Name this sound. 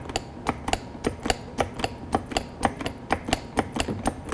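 hand pump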